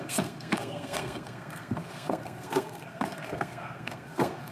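Sealed, shrink-wrapped cardboard trading-card boxes being set down and stacked on a table: about ten light, irregular knocks and taps.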